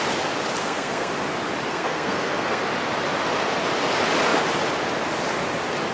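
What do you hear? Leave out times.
Small waves washing up on a sandy beach: a steady rush of surf that swells and eases gently.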